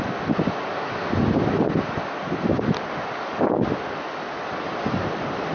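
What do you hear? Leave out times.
Wind buffeting the microphone in irregular gusts.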